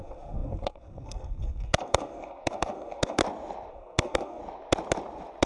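Semi-automatic AR-style rifle firing a fast string of about twenty shots, some in quick pairs, with short breaks between runs.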